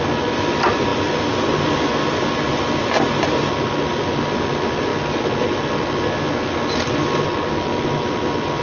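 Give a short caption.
Gas furnace running with its burners firing, a steady rushing hum with a faint steady whine, while it burns too little gas (high oxygen, low CO2 in the flue). About eight light clicks and taps come from work at the gas valve as its gas pressure is adjusted.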